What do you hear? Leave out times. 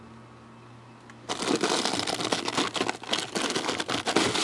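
Ice and frost in a garage freezer being chipped and scraped with a chisel: rough crunching scrapes, scattered single strikes.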